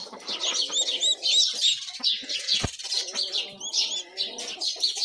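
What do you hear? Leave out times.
A brood of chicks peeping continuously in quick, high, arching chirps.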